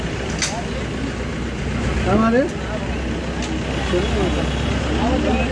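A police jeep's engine idling with a steady low rumble, heard from inside the vehicle, under the voices of people talking around it.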